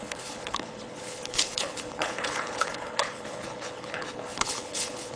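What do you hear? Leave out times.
RagaMuffin kittens scampering and batting at a toy on a hardwood floor: irregular light pattering and clicking of paws and claws, with a faint steady hum underneath.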